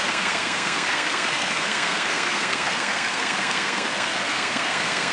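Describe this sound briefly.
Water from small waterfalls pouring over rock ledges into shallow pools: a steady, even rush.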